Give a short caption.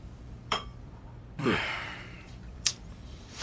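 Dishes and glassware set down on a glass tabletop.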